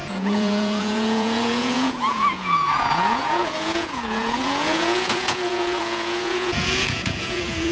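BMW E36 drift car drifting, its engine revving up and down as the throttle is worked: the revs drop sharply twice, about two and a half and four seconds in, then climb and hold high. The tyres squeal in the middle of the slide.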